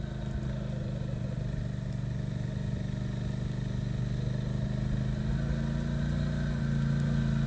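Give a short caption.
Quad bike (ATV) engines running under load.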